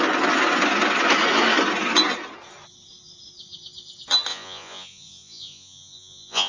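Small motor of a homemade model tractor running with a loud, even drone, which cuts off after about two and a half seconds. Then a faint high whine with two sharp metal clinks as a metal pin is dropped into the tractor's trailer hitch.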